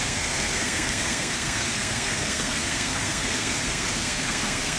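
Steady rush of fountain water splashing into the plaza's reflecting pool, a constant even hiss that does not change.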